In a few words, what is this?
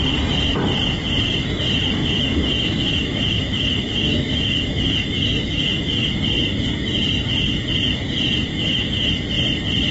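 cricket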